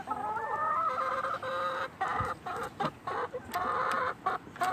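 Hens clucking inside a hen house: a run of short pitched calls with brief gaps, and a few light knocks mixed in.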